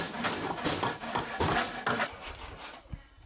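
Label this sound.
hand saw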